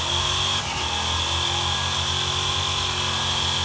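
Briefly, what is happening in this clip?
A station wagon's engine doing a burnout.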